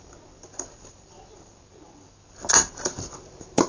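Hole punch pressed down through a laminated paper sheet: one sharp snap about three-quarters of the way in, a few lighter clicks after it, and another click near the end.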